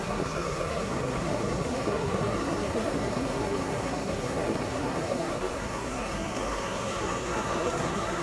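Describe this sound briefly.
Cessna 208 Grand Caravan's Pratt & Whitney PT6A turboprop engine and propeller running steadily while taxiing, heard from inside the cockpit.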